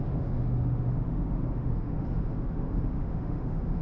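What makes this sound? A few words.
road traffic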